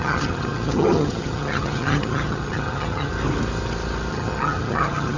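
Presa Canario puppies growling as they wrestle and play-fight, in short rough bursts, the loudest about half a second in.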